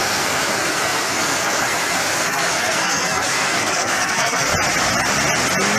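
A mountain creek rushing and splashing over boulders in a small cascade: a steady, even hiss of moving water.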